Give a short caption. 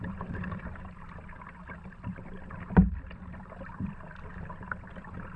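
Kayak being paddled on a calm river: paddle strokes and water washing along the hull.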